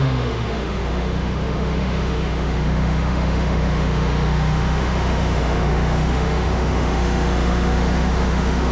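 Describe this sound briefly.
Toro Z-Master 4000 zero-turn mower engine running steadily while mowing, heard up close from the seat.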